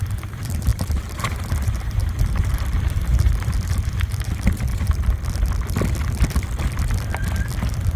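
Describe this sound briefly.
Mountain bike tyres rolling fast over loose gravel and stones: a continuous crunching crackle full of small clicks, over a steady low rumble.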